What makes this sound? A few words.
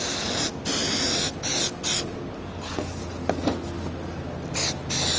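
spray can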